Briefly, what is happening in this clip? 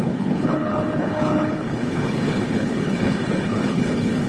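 Train running on the rails with a steady rumble, while train horns sound several times.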